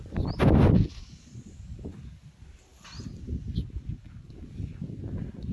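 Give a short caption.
Wind buffeting the microphone in a low, uneven rumble.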